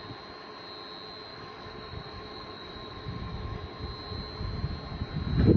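Electric multiple-unit passenger train running past, a steady low rumble that builds to its loudest near the end.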